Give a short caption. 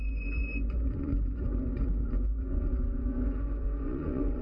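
Mitsubishi Lancer Evolution X race car's turbocharged 2.0-litre four-cylinder engine, heard from inside the stripped cabin.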